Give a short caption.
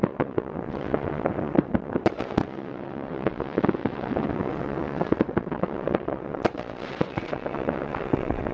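Many fireworks and firecrackers going off at once across a city: a dense, unbroken barrage of bangs and crackling.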